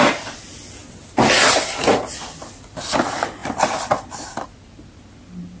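Crinkly plastic packaging rustling and crackling in three short bouts as a toy-car blister pack is handled, then going quiet for the last second or so.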